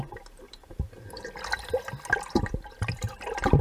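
Water bubbling and sloshing around divers just under the surface, irregular gurgles and splashes with a louder one near the end.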